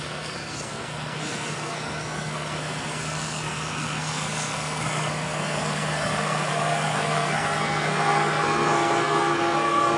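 Fendt diesel tractor engine running hard under load as it drags a tractor-pulling sled, a steady drone that grows louder toward the end as the tractor comes closer.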